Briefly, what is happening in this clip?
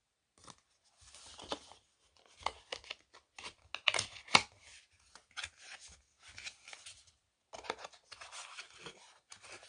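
Hands opening and unfolding a thin white cardboard box: irregular scraping and crinkling of paperboard, broken by sharp snaps as flaps and tabs are pulled free.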